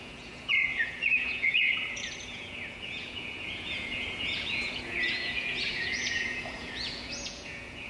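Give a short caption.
Small birds chirping and twittering in bursts of quick, high calls.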